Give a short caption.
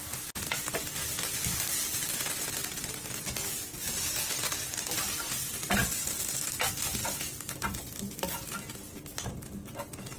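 Beaten eggs sizzling in a nonstick frying pan while a spatula stirs and scrambles them.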